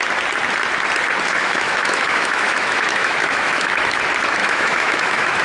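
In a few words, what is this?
applause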